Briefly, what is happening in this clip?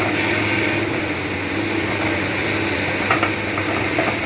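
Diesel engines of an excavator and dump trucks running steadily, with a few scattered knocks.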